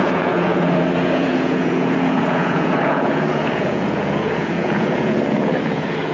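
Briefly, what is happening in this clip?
Helicopter flying overhead: the steady drone of its rotor and engine.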